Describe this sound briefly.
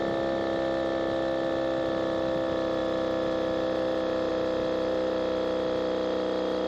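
Sevylor 12V high-pressure electric air pump running steadily as it inflates a kayak tube, its pitch slowly falling as it slows under the rising pressure.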